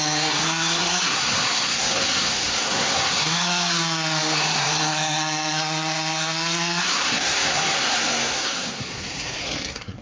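Two-stroke chainsaw cutting firewood rounds from logs. The engine holds a steady high pitch through two cuts, one of about a second and a half and a longer one of about three and a half seconds, and revs down and back up between them. Near the end the revs sweep up and down and drop away.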